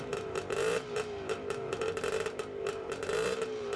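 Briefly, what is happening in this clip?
A classic motocross bike engine running at a fast, wavering idle with the rider on board.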